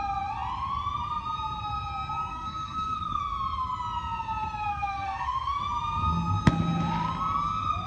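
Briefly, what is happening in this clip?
Several police car sirens wailing at once. Their rising and falling wails overlap out of step with one another over a low traffic rumble.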